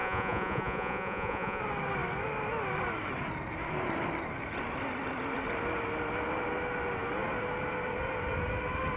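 FPV drone's electric motors and propellers whining at several pitches that glide together with the throttle, dipping about midway and rising again near the end.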